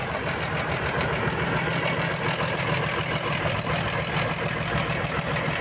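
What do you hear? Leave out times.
Air-cooled diesel engine of a green Torpedo tractor idling steadily, heard close to the open engine bay.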